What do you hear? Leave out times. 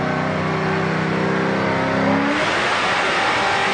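Racing car's engine running on a chassis dynamometer, its pitch shifting as it revs.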